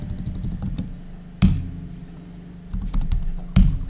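Typing on a computer keyboard: a fast run of keystrokes, then a single harder key press about one and a half seconds in, a few more keys around three seconds and another hard press near the end. The keystrokes type an ssh command and a "yes" reply, each sent with a press of Enter.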